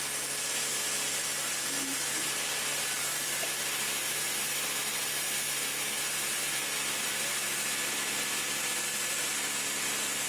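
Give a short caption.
Dremel rotary tool spinning a small cutter as it routes MDF under CNC control: a steady high whine over a low machine hum, with no change in speed.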